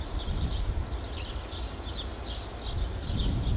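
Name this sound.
bird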